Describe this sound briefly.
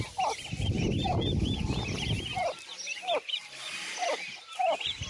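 A brood of week-old turkey poults peeping in quick, continuous high chirps.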